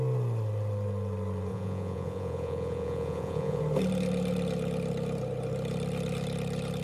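The Ferrari 430 Scuderia Spider 16M's 4.3-litre V8, breathing through a Capristo muffler and catalytic converters, drops from a rev into a steady idle heard at the tailpipes. The idle shifts slightly about three and a half seconds in, and a throttle blip starts to rise near the end.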